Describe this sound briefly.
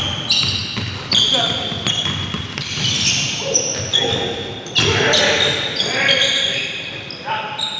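Basketball game sounds in an echoing gymnasium: sneakers squeaking on the hardwood floor.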